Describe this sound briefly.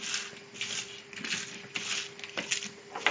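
Hand rubbing and squeezing lemon-dressed sliced onions in a stainless steel tray.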